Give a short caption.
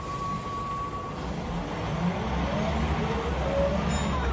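Scania L94 bus's rear-mounted diesel engine and driveline, heard from inside the passenger saloon.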